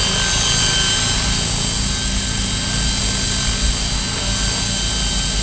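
Electric Maxi Joker RC helicopter with a flybarred two-blade main rotor, hovering and slowly yawing around: a steady rotor hum with a constant high motor whine.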